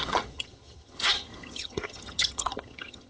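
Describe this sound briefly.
Close-miked crunching and chewing of a hard candy lollipop: scattered crackles and clicks from the mouth.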